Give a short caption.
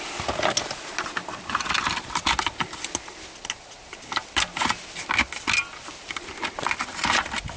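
12-gauge shotgun shells being pushed one by one into a Molot Vepr-12's polymer box magazine: irregular plastic-and-metal clicks, scrapes and rattles as each shell is pressed down against the follower spring.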